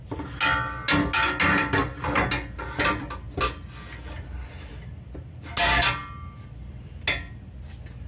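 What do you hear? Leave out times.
Steel transmission-mount brackets clinking and knocking against each other and the transmission as they are handled and fitted by hand.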